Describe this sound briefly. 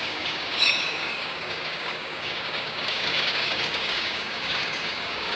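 Inside a moving bus: steady engine and road noise with rattles and knocks from the body and windows, swelling louder a few times.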